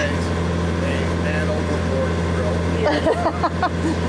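A sailboat's auxiliary engine running steadily while motoring under way, a constant low drone, with talk starting over it about three seconds in.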